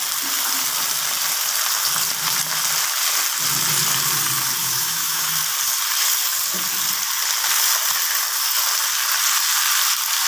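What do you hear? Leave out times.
Oil sizzling in a wok as dried red chillies, curry leaves, onion and garlic fry, with scattered knocks of a spatula.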